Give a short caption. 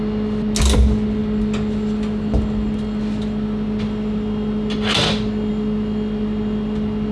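Oven doors and metal trays being handled.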